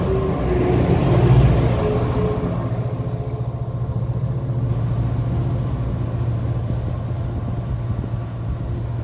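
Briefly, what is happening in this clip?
A New Jersey Transit passenger train's locomotive passes close by with a loud, steady low hum.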